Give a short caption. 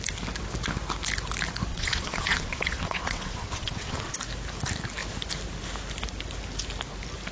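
A Shih Tzu chewing and nibbling with its mouth, making faint, irregular wet clicks and snaps.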